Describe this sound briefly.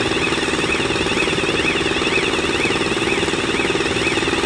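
A girder launcher's machinery runs with a steady engine drone.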